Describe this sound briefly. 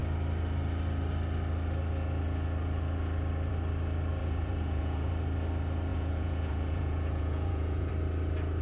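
A nearby engine running steadily, a loud, even low drone that does not change.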